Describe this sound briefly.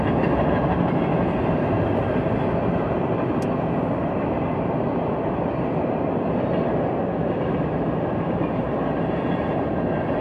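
Freight train cars, mostly tank cars, rolling past at a steady pace: a continuous rumble of steel wheels on the rails.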